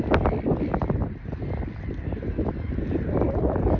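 A large flock of gulls squawking in a dense, continuous chatter of short calls, over a low rumble of wind on the microphone. The gulls are jostling and fighting for roosting places, as the speaker guesses.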